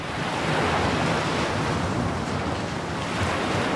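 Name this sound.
ocean waves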